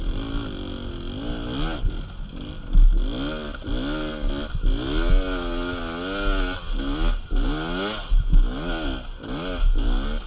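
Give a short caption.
Beta dirt bike engine revving up and down over and over as it is ridden through sandy whoops.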